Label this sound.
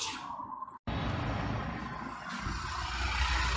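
traffic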